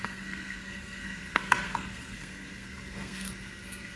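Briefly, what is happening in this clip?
Small metal dog-tag pendants and their chains clicking and clinking as they are handled and set down on a cutting mat.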